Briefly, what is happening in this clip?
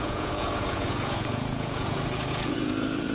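Enduro motorcycle engine revving in repeated surges.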